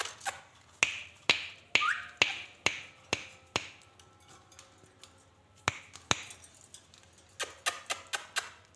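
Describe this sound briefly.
Whistling in short phrases of a few notes, among many sharp clicks.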